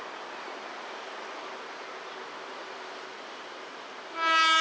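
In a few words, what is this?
train horn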